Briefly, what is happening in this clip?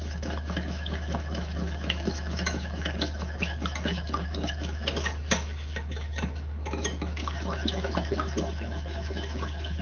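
Wire whisk beating egg yolks into milk in a stainless steel saucepan: faint, quick, rapid ticking and scraping of the wires against the metal pan, with a sharper click now and then.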